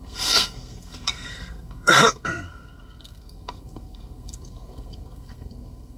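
A woman coughs loudly once about two seconds in, with a smaller cough just after it and a short breathy sound about half a second in. A light click sounds between them.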